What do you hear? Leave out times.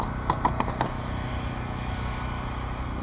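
Steady low motor hum.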